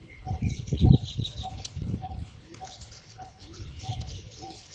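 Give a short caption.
Birds chirping and calling outdoors.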